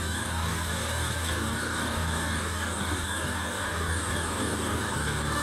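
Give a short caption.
A lifted four-wheel-drive off-roader's engine running steadily as it crawls up a sandy slope.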